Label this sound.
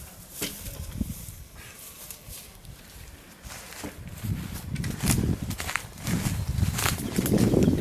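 log handling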